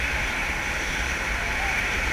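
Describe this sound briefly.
Steady wind buffeting an action camera's microphone: a low rumble under an even hiss.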